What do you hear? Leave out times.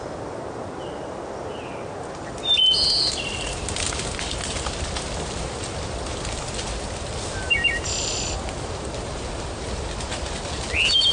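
Birds calling.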